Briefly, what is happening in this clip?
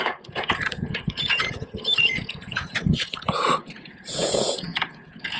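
Muffled voices with rustling and knocking handling noise from a hand-held camera.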